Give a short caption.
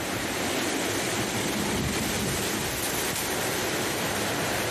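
Derecho's straight-line thunderstorm winds blowing hard through trees, buffeting the microphone.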